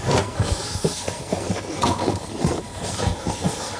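Irregular knocks and thumps as the leather rear seat bottom cushion of a BMW E46 sedan is tugged up out of its clips, a few knocks a second.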